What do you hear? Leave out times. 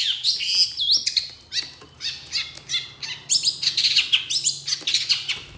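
Long-tailed shrike (cendet) singing a fast, varied stream of chattering high notes with short breaks.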